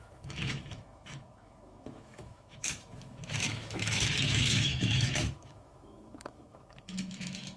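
Majorette die-cast Dodge Challenger SRT Demon toy car handled on a wooden floor: small clicks and taps, a sharp click about three seconds in, then its wheels rolling and scraping along the boards for about two seconds.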